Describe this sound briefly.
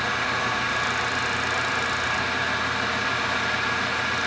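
Milling machine running with an end mill cutting into a metal part held in a four-jaw chuck: a steady, loud machining noise.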